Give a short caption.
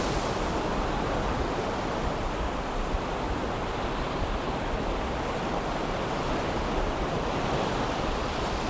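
Sea waves breaking and washing up a sandy beach: a steady surf noise.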